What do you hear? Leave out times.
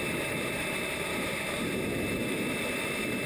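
Whine of a radio-controlled Rafale model jet's engine, recorded on board.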